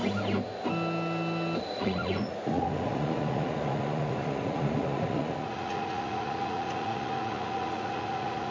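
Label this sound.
CNC mill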